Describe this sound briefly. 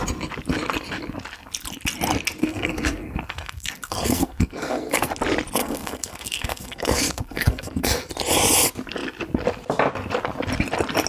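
A person chewing and biting food close to the microphone: continual wet smacks and clicks of eating spicy braised pork ribs (galbi-jjim) with rice cakes and mushrooms, with a few sharper, louder clicks now and then.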